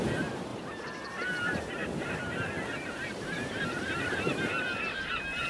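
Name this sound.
surf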